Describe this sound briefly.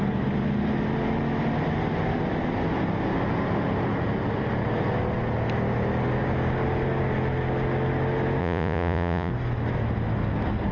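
Hobby stock race car engine at full throttle on a dirt oval, heard from the car's onboard camera over a steady rushing noise. Its pitch climbs slowly.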